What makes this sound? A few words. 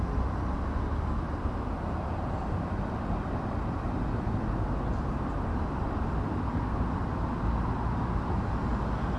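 engine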